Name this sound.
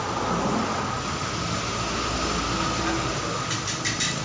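car exhaust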